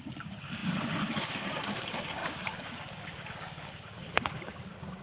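Steady wash of sea water over rocks at the shoreline, with a single sharp tap about four seconds in.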